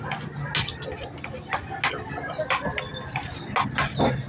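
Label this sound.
cutlery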